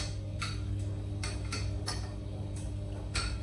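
Spoons and forks clicking and scraping against plates as two people eat, a short sharp click about every half second over a steady low hum.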